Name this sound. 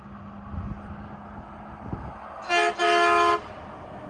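truck horn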